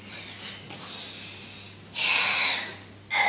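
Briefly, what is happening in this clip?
A person making breathy, wordless vocal sounds: about six short bursts of gasping breath, a few with a brief voiced sound.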